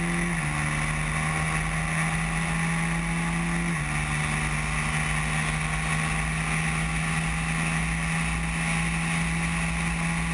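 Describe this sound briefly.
Racing kart engine at high revs, heard onboard, holding a steady high pitch down a long straight. Later the revs fall and rise again several times as the kart slows for corners and accelerates out.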